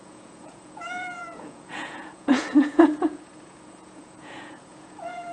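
A cat meows twice, short calls about four seconds apart. A louder cluster of short sounds comes about two and a half seconds in.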